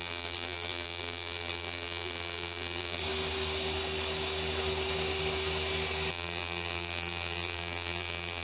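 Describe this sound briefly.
Rupes 15 random orbital polisher with a yellow foam pad running steadily on car paint during a polishing pass, a constant electric whir with a steady hum.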